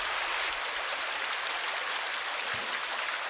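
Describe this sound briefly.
Shallow stream running over a stony bed.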